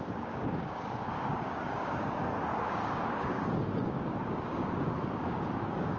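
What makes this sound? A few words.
jet engine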